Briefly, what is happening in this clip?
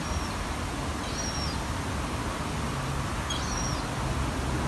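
A small bird chirping.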